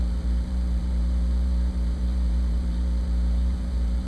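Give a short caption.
Steady electrical mains hum with a stack of even overtones, unchanging throughout; no other sound stands out above it.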